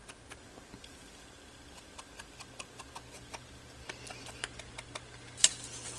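Fingertips and fingernails dabbing and tapping on embossed cardstock: faint, irregular light clicks, with one sharper click near the end. A faint steady low hum underneath.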